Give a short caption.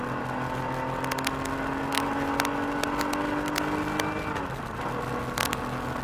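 1985 Porsche 911 Carrera's air-cooled flat-six engine heard from inside the cabin under hard driving on an autocross course. Its pitch climbs in long pulls and drops sharply several times as the driver lifts or shifts, with scattered sharp clicks over the engine.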